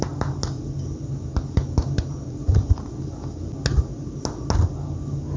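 Fingers handling a marshmallow skewer close to the microphone, making a run of sharp, irregular clicks and ticks, with a low steady hum underneath.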